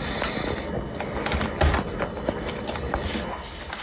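Light clicks and scrapes of a steel gasket-removal pick working inside a brass refrigerant hose adapter, prying at a tight rubber gasket, with one sharper click about two seconds in.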